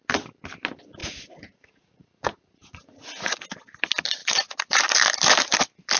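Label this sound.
card pack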